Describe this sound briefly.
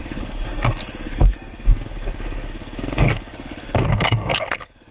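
Dirt bike engine revving up and down under throttle on a rough trail, with sharp knocks and clatter from the bike over the ground and brush scraping past.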